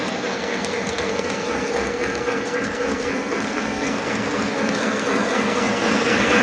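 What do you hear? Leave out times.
Model train set running on its track.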